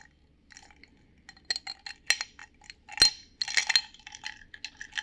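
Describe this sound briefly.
Ice cubes clinking in a tall drinking glass as they are added with tongs and stirred with a long spoon.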